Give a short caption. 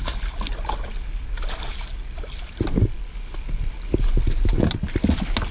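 Irregular knocks and clatter of fishing gear and fish being handled aboard a kayak, over a steady low rumble of wind on the microphone.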